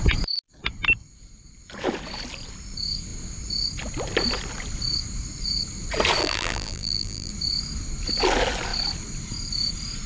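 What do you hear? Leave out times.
Outdoor ambience.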